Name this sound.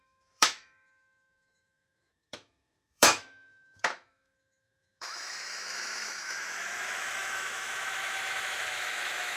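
hammer and drill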